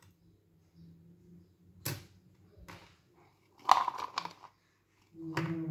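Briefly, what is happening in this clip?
A hollow plastic toy egg and its contents being handled: it is opened, and the plaster figurine pieces, paper insert and small plastic paint pots inside are lifted out. The sound is a series of separate plastic clicks, knocks and rustles with short quiet gaps between them.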